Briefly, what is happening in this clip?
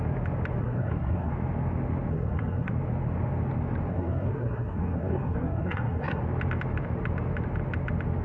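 Diesel engine of a harbour boat running steadily at a constant low drone, with scattered light ticks of water slapping on the hull.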